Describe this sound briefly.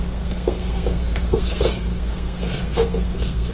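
Marker pen writing on a whiteboard: faint, short strokes one after another as words are written out.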